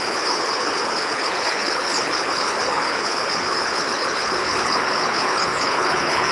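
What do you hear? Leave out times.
A chorus of insects trilling, high-pitched and steady without a break, over a low even hiss of outdoor background noise.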